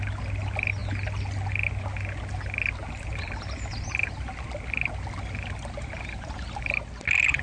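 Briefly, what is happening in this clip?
Chorus of frogs in flooded rice paddies, which the recordist takes mostly for black-spotted pond frogs: rapid pulsed croaks that thin out for stretches and build again, over a low steady rumble.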